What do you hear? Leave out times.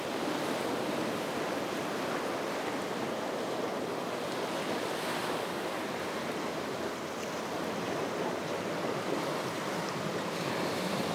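Waves and surf washing, with wind rushing over the microphone.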